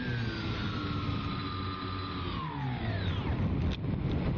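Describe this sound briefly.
Onboard sound of a foam-board RC plane's motor and propeller.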